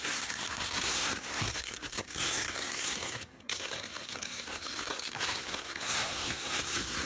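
Honeycomb kraft-paper packing wrap crinkling and rustling as it is pulled apart and unwrapped by hand inside a cardboard shipping box, with a brief pause about three and a half seconds in.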